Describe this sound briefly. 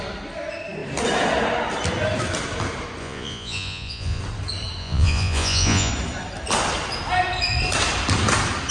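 Badminton play in an echoing gymnasium: racket strikes on shuttlecocks, many short high squeaks of court shoes on the wooden floor, and dull thuds of footfalls, with players' voices.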